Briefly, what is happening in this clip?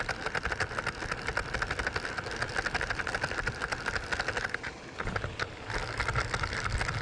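Fishing reel cranked steadily on a crankbait retrieve.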